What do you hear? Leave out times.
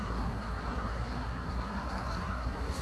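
Outdoor background noise.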